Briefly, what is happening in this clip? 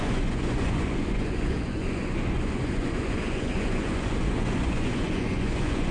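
Wind rushing over the camera's microphone in flight under a tandem paraglider: a loud, steady rush, heaviest in the low end, that swells and eases with the airflow.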